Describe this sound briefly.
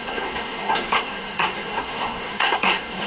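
Sharp clicks and knocks of a hard plastic office-chair armrest being handled and fitted against the seat, a handful in all.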